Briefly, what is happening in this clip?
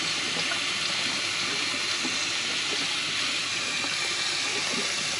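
Kitchen tap running steadily into a sink, a constant rush of water.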